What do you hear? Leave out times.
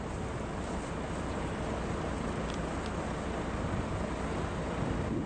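Wind buffeting the microphone: a steady, fluctuating rumbling noise.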